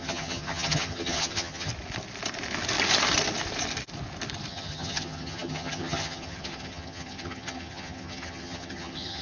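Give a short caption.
Dog sulky with suspension rattling and clattering as a trotting dog pulls it over a bumpy dirt trail.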